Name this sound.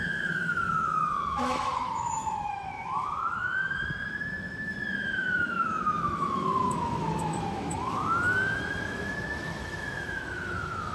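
fire engine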